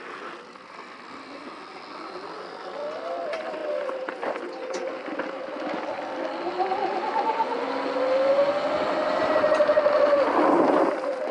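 Electric motors of Sur-Ron electric dirt bikes whining as the riders pull away, several pitches rising and falling with speed. A rushing noise beneath grows louder toward the end.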